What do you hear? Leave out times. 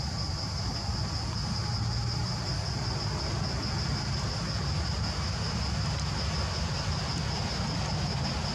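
A steady, high-pitched shrill of insects that never breaks, over a low steady rumble.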